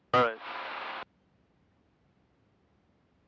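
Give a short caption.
Aircraft headset intercom and radio feed.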